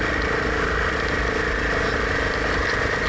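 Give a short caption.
Enduro motorcycle engine running steadily at low speed.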